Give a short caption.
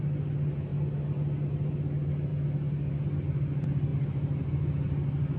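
Engine and road noise of a moving vehicle heard from inside the cabin: a steady low drone with a constant hum.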